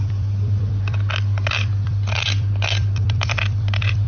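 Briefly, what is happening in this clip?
Wooden pestle pounding mint leaves in a stone mortar: a long, even run of sharp strikes.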